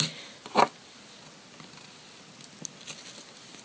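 A plastic nail-stamping scraper pulled across a metal stamping plate: two short scrapes in the first second, then only faint small ticks of handling.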